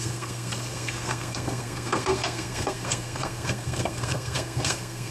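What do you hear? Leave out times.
Screwdriver undoing the screws on the underside of a Radiotehnika U-101 stereo amplifier's case: a run of small clicks, scrapes and rattles, with a few heavier knocks as the amplifier is turned over on the desk, over a steady low hum.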